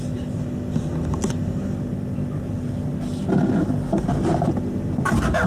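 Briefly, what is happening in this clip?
Cardboard kit box being handled and its lid pulled off. A couple of faint clicks come first.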